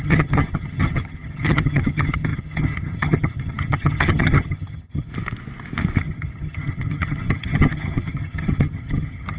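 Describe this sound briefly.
Wind buffeting the microphone during a fast ski run, with skis scraping and chattering over chopped-up snow.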